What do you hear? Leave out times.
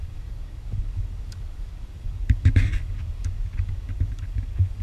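Small clicks and scrapes from a hand working the accelerator cable and throttle linkage on a Ford Fiesta 1.3 Endura-E throttle body, over a low rumble.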